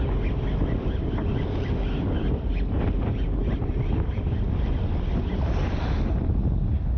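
Wind buffeting the microphone over seawater splashing and rushing along a boat's hull, with a louder rush of spray about five and a half seconds in.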